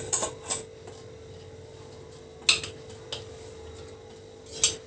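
A few faint clicks and taps of kitchen utensils being handled, scattered through, over a steady faint hum.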